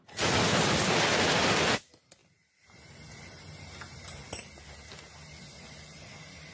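A loud burst of hissing noise that lasts under two seconds and stops abruptly, followed by a low steady hiss with a few faint metallic clicks as brake pads and their clips are fitted into the caliper bracket.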